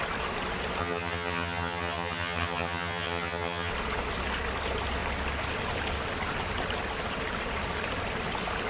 small stream sound track
ambient recording of a small stream in Auckland New Zealand part 1 - this is within earshot of a road though mostly usable
brook, creek, river, small, stream, water